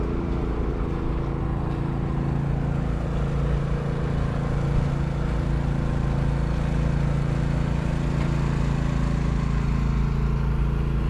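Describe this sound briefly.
City street ambience dominated by a steady low mechanical drone, an even hum that holds the same pitch throughout, with faint voices of passers-by.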